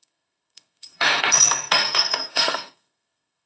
Sound effects > Objects / House appliances
rings falling
Around seven inox steel and silver rings being dropped on a wood table from low height. Variety of sounds of different sharpness and pitch.
drop, falling, metal, metallic, ring, rings, sharp, silver, steel, table